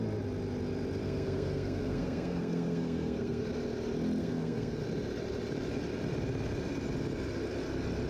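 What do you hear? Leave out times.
ATV engine running under way on a gravel track. Its pitch rises and falls with the throttle several times, over a steady rushing noise.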